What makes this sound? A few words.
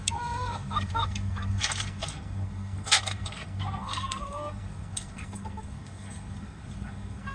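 pheasant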